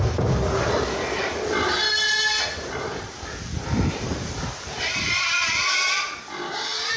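Domestic pigs squealing three times in long, high calls, with low grunts in between, as cold water from a hose is sprayed over them in the pen.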